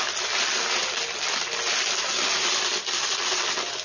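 Clear plastic garment bag crinkling and crackling as it is handled and pulled open, a continuous run of small crackles.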